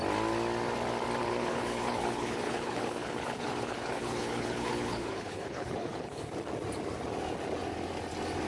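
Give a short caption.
Polaris RZR side-by-side's engine running under way, holding a steady pitch for stretches and revving up with the throttle several times, with road and wind noise over it.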